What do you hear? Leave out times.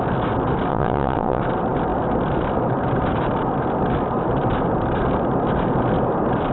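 Steady road noise of a car driving at highway speed, tyre, wind and engine noise blended into an even rush, heard inside the car's cabin.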